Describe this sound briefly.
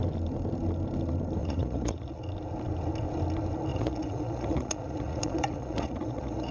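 Road and wind rumble picked up by a camera mounted on a recumbent trike rolling along an asphalt trail: a steady low rumble, with a few sharp ticks scattered through.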